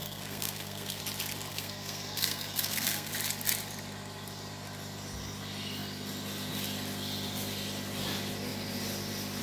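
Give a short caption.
Aquarium pump humming steadily.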